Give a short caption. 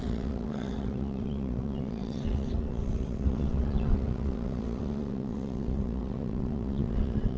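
A steady mechanical hum from an unseen motor.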